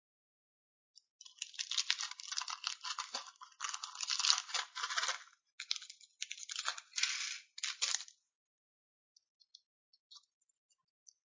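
Small clear plastic bag crinkling and crackling in the hands as it is handled and snipped open with scissors, in two spells of a few seconds each. A few faint small ticks near the end.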